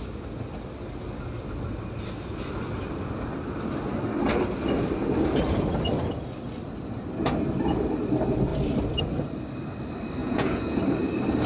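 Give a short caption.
Alstom Citadis trams running on street track.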